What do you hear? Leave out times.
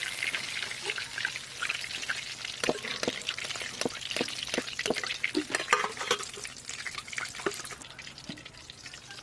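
Batter-coated chicken pieces deep-frying in hot oil in a metal karahi, sizzling steadily as they are turned and lifted with a spatula and slotted spoon.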